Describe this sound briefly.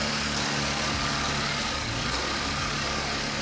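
Infiniti Q50's VR30 twin-turbo V6 idling steadily on its first start after a timing chain replacement. It is running fine, a good sign that the new chains are timed right.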